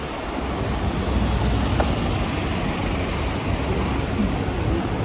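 Street traffic: the engines of vehicles running close by on a narrow city street, a low rumble that grows louder about a second in and then holds steady.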